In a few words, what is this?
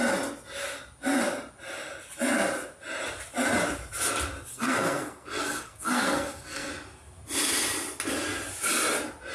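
breathing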